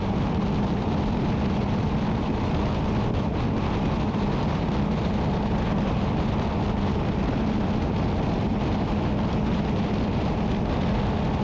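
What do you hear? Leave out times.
Mercury 60R outboard running at a steady high speed on a small tunnel boat.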